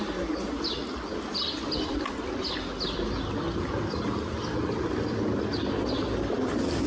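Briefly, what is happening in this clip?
Small songbirds chirping.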